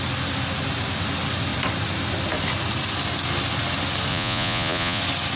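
Chicken pieces sizzling in oil in a frying pan while being stirred with a spatula, with a few light taps and scrapes of the spatula against the pan.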